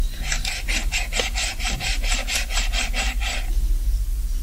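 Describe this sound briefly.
An alcohol pad rubbed over the plastic keycaps of an HHKB Professional 2 keyboard, with a few sharp clicks along the way.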